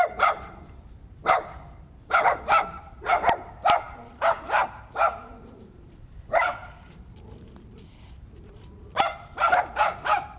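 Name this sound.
dog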